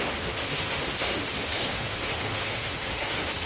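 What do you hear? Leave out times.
Small hail falling steadily, a dense patter of countless tiny pellet impacts.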